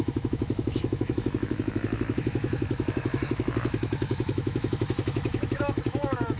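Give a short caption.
Kawasaki KLR250's single-cylinder four-stroke engine running as the dirt bike is ridden along a trail.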